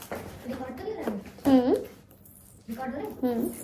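A woman's voice in three short wordless exclamations and murmurs, with quiet gaps between.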